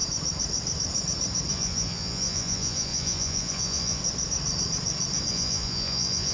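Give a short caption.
An insect's high-pitched call, a fast pulsing trill that goes on steadily and breaks off briefly a few times.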